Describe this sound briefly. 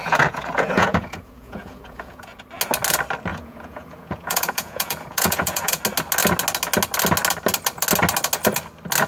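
Plastic toy concrete mixer truck: its drum turned by hand at the flywheel wheel, giving bursts of fast ratchet clicking.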